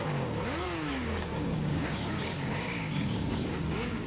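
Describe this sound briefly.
A group of motorcycles riding by together, several engines revved up and back down again and again over a steady mass of engine noise.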